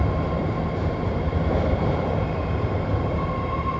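BART rapid-transit train moving along an underground platform: a steady rumble of wheels and running gear with a high, steady whine over it that grows louder near the end.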